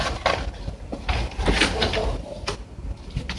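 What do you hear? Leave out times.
Close handling noises.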